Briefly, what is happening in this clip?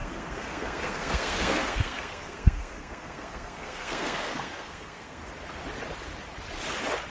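Sea waves washing onto a shore.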